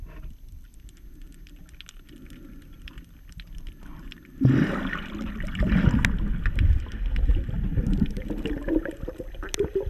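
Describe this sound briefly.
Muffled water noise heard through a submerged camera housing.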